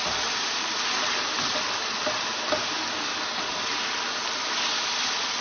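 Browned ground beef sizzling steadily in a hot skillet, freshly splashed with Worcestershire sauce, with a spatula stirring through it and a faint scrape now and then.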